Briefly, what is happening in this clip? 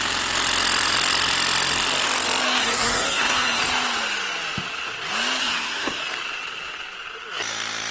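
Electric demolition hammer chiselling through a concrete cinder-block foundation wall.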